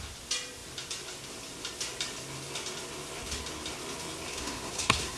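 Hand-cranked 35 mm film rewinder winding a 600-metre reel: a steady rustling whir of film running onto the spool, with light irregular ticks and a few sharper clicks, the sharpest about four and a half seconds in.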